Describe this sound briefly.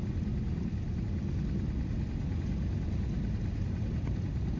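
Motorcycle engines running steadily: a sport bike idling close by while a line of touring and sport motorcycles rides past.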